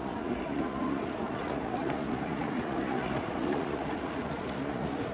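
Stand-up jet ski's two-stroke engine running hard at racing speed, its whine wavering up and down as the rider works the throttle through the turn, over the hiss of the jet spray.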